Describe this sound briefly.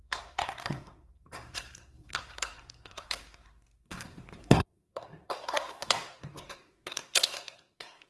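Hard plastic of a toy RC remote and its batteries being handled: scattered clicks, taps and knocks with short quiet gaps, as batteries go in and the battery cover is fitted.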